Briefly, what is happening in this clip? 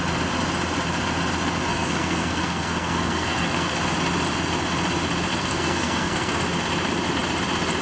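Kubota DC-105X crawler combine harvester running steadily as it cuts rice, its diesel engine and threshing machinery giving an unbroken drone.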